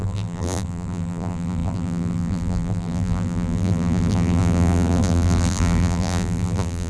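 The low, pulsing drone of a passing vehicle's small engine swells over a few seconds and fades again. Wet chewing and lip-smacking clicks sound close by, the loudest about five and a half seconds in.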